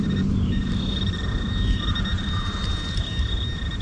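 Metal detector sounding a steady high-pitched tone, broken briefly just after the start, as it signals a buried metal target in the dig hole.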